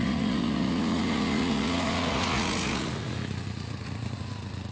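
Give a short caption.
ATV engines running, one revving as it is ridden across snow.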